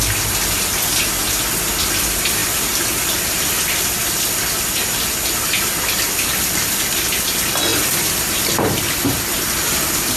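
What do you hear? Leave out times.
Tap water running steadily from a faucet over a squid being rinsed and cleaned on a cutting board.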